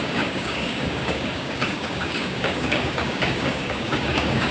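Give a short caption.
Close-up chewing of a mouthful of soft burger, with many small irregular wet mouth clicks over a steady hiss.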